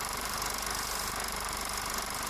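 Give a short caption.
Film projector running: a steady whirring hum with hiss, unchanging throughout.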